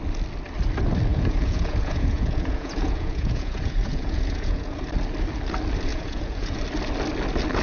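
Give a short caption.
Wind buffeting the microphone of a moving bicycle on a dirt track, a steady low rumble with scattered clicks from the bike and track throughout.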